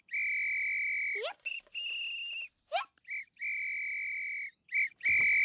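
A small whistle blown in a short-toot, long-toot pattern four times. Quick squeaky pitch slides come between some of the pairs.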